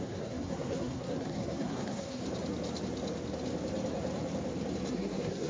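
Tractor engine driving a grain thresher through its PTO shaft, both running steadily under load, with a continuous hum and the thresher's light rattle on top.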